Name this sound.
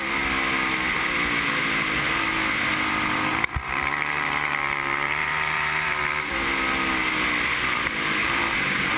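racing engine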